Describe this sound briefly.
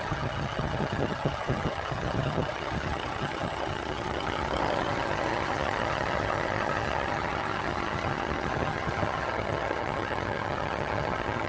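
A 1989 Ford L9000 truck's Caterpillar diesel engine idling steadily with the hood tilted open.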